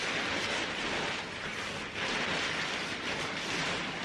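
Tent flysheet fabric rustling as it is lifted and handled. The sound comes in two swells, near the start and again a little past halfway.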